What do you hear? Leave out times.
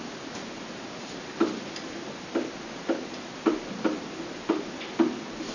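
A pen tip tapping and clicking against a whiteboard as letters are written.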